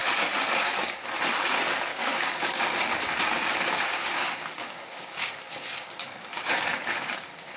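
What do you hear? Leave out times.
Plastic food packet crinkling as the dry contents are crushed by hand and shaken out into the pan: an irregular run of crackles and rustles.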